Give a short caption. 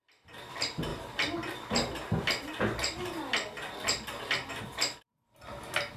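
Hand-cranked wooden cam automaton at work: turning the crank spins a shaft of wooden cams that lift and drop wooden follower rods, giving a quick, uneven run of wooden clicks and knocks.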